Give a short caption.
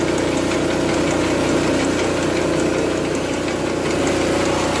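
A 24-inch Crossley gillnet lifter running fast on a portable hydraulic drive: a steady mechanical drone with a low hum and a fine, rapid ticking.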